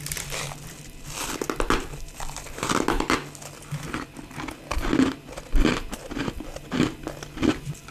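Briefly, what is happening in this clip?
Close-up bites and chewing of soft, powdery ice chunks.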